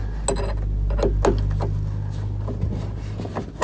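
Light, irregular metallic clicks and ticks of a long Allen key working a screw with a large washer into the pod's fixing disc, the two loudest about half a second and one and a half seconds in.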